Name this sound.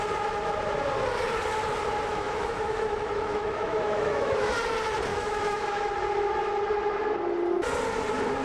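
race car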